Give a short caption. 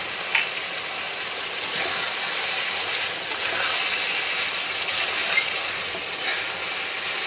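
Chicken pieces in oil and masala sizzling steadily in a wok as a nut and coconut paste is poured in and stirred, with a couple of sharp clicks of the spatula against the pan.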